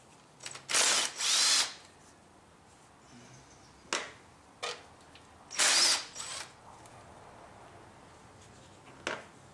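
Cordless drill with a socket spinning off the valve cover retaining nuts. Two short runs come back to back about half a second in and another about five seconds in, each with a motor whine, with a few light clicks of the socket and nuts between.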